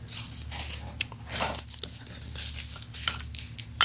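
Plastic crinkling and light clicks as sunglasses with a clear plastic protector sleeve on the arm and a plastic-tied price tag are handled, over a low steady hum.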